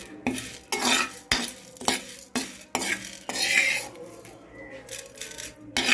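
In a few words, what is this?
ladle stirring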